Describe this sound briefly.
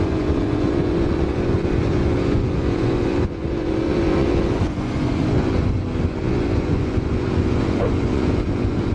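Motorcycle engine running under way, its pitch rising and falling a few times with throttle and gear changes, over a low wind rumble on the helmet microphone.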